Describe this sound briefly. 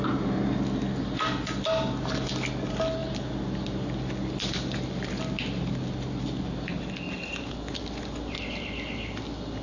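Hands pressing and stretching fluffy slime: soft squishes and small crackles.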